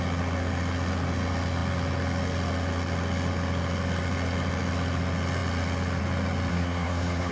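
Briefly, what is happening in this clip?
Bruce SGV-300 hydraulic vibratory pile hammer (34 kg·m eccentric moment) running steadily as it vibrates a steel sheet pile into the ground: a loud, unchanging low hum with a mechanical drone above it.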